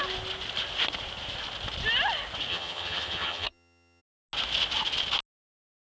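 Two short, high, wavering calls about two seconds apart over a steady hiss, the first falling in pitch. The sound then cuts out to dead silence twice.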